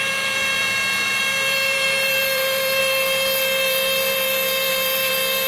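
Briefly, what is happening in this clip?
Dremel rotary tool on a flex-shaft pen attachment running at steady speed with a high whine, its diamond-plated cutting wheel grinding into a glass pipe.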